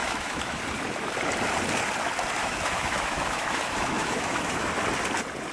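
Dense, continuous splashing and churning of water as many mullet crowded in a net pen thrash and leap at the surface. The hiss eases a little near the end.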